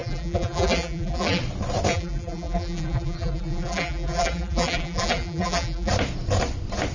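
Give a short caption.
A kitchen knife slicing shallots on a plastic cutting board.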